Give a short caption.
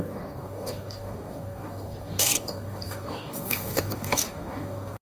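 Wet, soft mouth sounds of someone chewing a mouthful of brown clay mixed with water. The clay is moistened, so there is no crunch.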